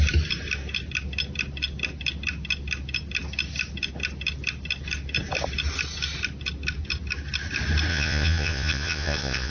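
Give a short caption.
1930s German J. Oswald French bulldog clock's mechanical movement ticking in rapid, even beats: the clock is running.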